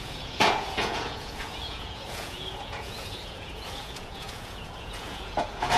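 Animal calls over a steady background: a short one about half a second in and a louder, longer one near the end.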